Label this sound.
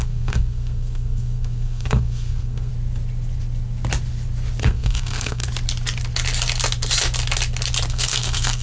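card pack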